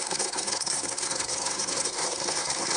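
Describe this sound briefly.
Flux-core wire welding with a 135-amp inverter welder. A steady hum comes first.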